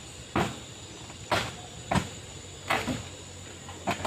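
A long iron bar (barita) striking bamboo poles to knock off the branch nodes. There are four sharp knocks about a second apart, then a cluster of lighter taps near the end.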